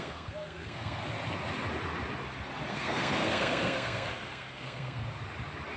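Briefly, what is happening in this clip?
Small waves breaking and washing up on a sandy beach.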